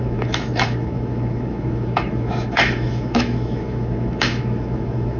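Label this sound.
wooden pieces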